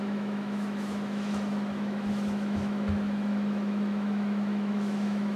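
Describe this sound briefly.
Panasonic microwave oven running mid-cycle, a steady hum with its fan noise underneath.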